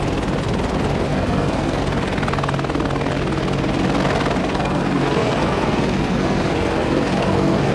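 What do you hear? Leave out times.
AH-64 Apache attack helicopters running on the ground: a steady drone of main rotor and twin turboshaft engines.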